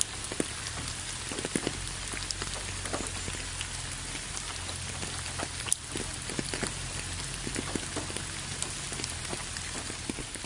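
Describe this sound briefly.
Steady rain falling, many separate drops ticking sharply over an even hiss, with a faint low rumble that comes and goes underneath.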